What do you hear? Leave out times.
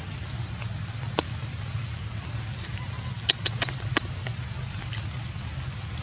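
Outdoor ambience.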